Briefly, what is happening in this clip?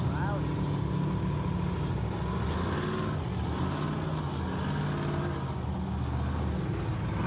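Ultra4 rock-racing car's engine revving hard in repeated bursts, pitch rising and falling as it is throttled over boulders.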